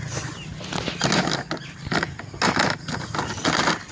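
Short crackles and scrapes of hands working through dry soil and stalks, a handful of sharp ones about one to four seconds in, over a faint steady low hum.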